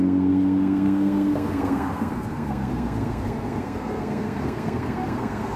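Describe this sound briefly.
Street traffic with a motor vehicle's engine accelerating.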